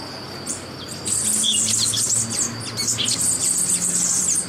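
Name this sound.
insects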